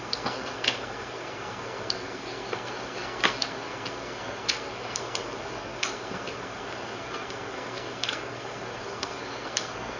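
Irregular soft clicks and crackles as a cooked croaker fish is picked apart with the fingers and eaten, a handful of small snaps spread a second or so apart.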